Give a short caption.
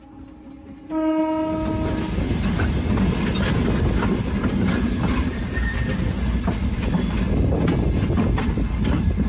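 Horn of a 65-ton Vulcan diesel locomotive blowing for a grade crossing.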